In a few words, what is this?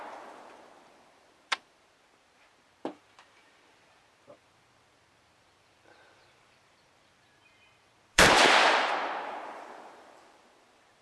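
rifle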